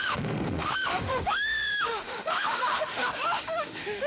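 Two riders screaming and laughing while being flung on a slingshot reverse-bungee ride, with one long, high, held scream about halfway through.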